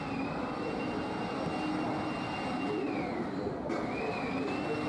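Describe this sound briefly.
Indoor background noise with faint voices and a steady low hum.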